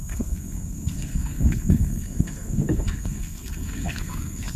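Wind rumbling on the microphone, with light water lapping and small splashes against a kayak's hull on choppy water.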